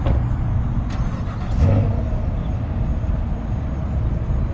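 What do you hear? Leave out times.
Chevrolet Camaro's LT1 V8 engine running with a low steady rumble.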